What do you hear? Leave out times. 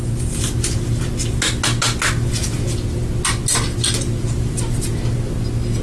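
Hands handling trading cards and a hard plastic card holder.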